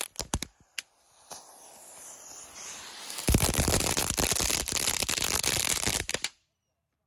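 Black Cat 'Haulin Fast' ground novelty firework crackling as it throws sparks: the truck's spark fountain crackles briefly, a faint hiss follows, and then the two toy cars' spark-and-flame jets crackle loudly from about three and a half seconds in before cutting off suddenly.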